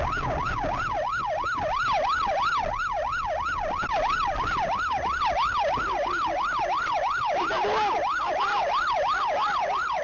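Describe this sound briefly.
Police siren, first alternating between two notes.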